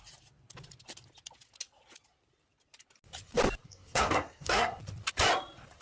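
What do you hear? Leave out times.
Close-up food-prep sounds.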